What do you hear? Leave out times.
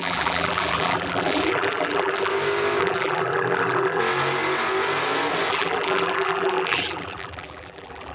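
Drag-racing street car's engine held at high revs during a burnout.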